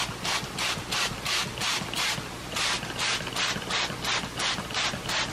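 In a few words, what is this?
spray bottle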